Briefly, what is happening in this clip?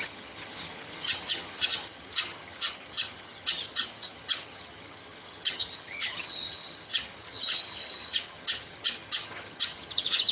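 Female chestnut-capped blackbird calling insistently.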